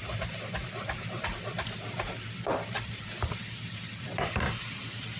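Chef's knife chopping fresh cilantro on a plastic cutting board: scattered, irregular knocks of the blade on the board, the loudest about two and a half seconds in and a quick pair near four and a half seconds.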